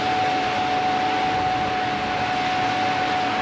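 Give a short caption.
Gleaner S77 combine harvesting corn: a steady machine drone with a constant high whine over it.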